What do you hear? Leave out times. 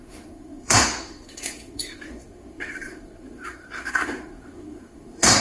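Eggs being cracked on the rim of a stainless steel mixing bowl.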